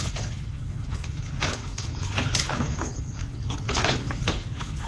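Knocks and rattles of a plastic crate being lifted off a dial platform scale and set down, over a steady low rumble.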